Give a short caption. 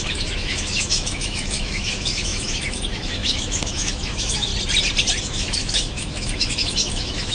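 Many small birds chirping together in a tree, a dense, unbroken chatter of overlapping calls.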